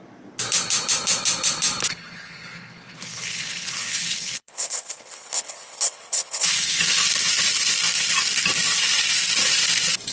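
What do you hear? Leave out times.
Chicken breast and tree ear mushrooms sizzling as they stir-fry in a small pan, stirred with chopsticks.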